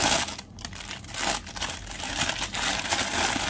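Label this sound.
wrapper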